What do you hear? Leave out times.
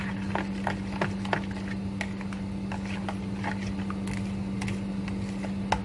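Metal spoon stirring a thick flour dough in a bowl, with irregular clicks and taps of the spoon against the bowl, over a steady low hum.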